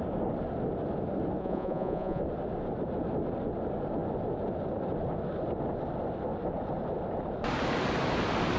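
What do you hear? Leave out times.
Ocean surf rushing and breaking around the surfboards, with wind buffeting the microphone.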